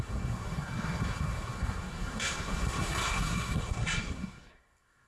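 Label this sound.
vehicle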